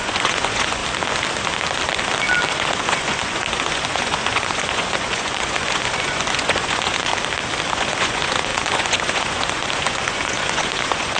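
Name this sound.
rain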